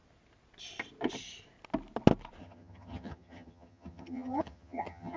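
Plastic toy figures and salon pieces being handled, with several clicks and one sharp knock about two seconds in. Two short hisses come about a second in, and a child's voice makes sliding, wordless sounds near the end.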